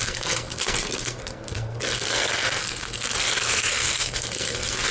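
Foil wrapper of a Topps Chrome trading-card pack crinkling in the hands as it is torn open: a few sharp crackles at first, then dense continuous crinkling from about two seconds in.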